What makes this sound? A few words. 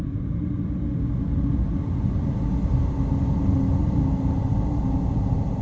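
rumble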